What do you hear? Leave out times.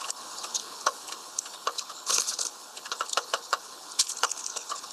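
Finches pecking among and cracking sunflower seeds on a feeder tray: a busy, irregular run of sharp clicks and rattling of seed husks.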